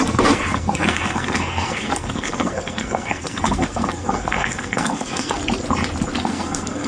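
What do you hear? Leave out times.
Pork broth bubbling and sputtering in a wide metal pan on a gas stove.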